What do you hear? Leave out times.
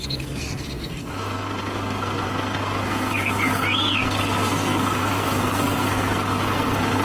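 Birds chirping in short calls over a steady droning hum, fading in from silence.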